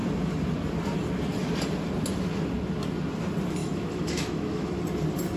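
Steady low mechanical drone of running foundry machinery, with a few light taps over it.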